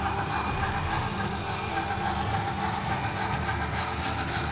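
Motorised BRIO toy train running steadily along wooden track: an even electric-motor whir with the rolling of its wheels.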